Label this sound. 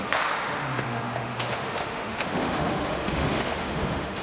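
film set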